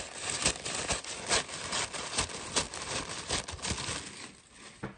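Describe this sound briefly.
Hands handling toy packaging.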